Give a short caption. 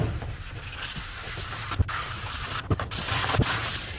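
Fine 400-grit sandpaper rubbed by hand back and forth along a bare wooden axe handle: a steady scratchy hiss of strokes, smoothing the raw wood. A few short knocks break in.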